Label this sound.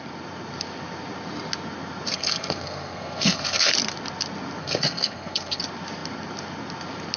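ink pad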